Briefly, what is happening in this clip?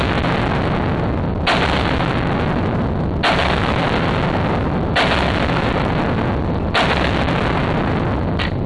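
Gunshots from a compensated Glock 17L pistol, slowed down into long, deep booms that run into one another.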